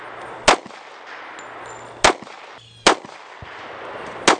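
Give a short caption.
Dan Wesson ECO compact 1911 pistol in .45 ACP being fired at a slow, steady pace.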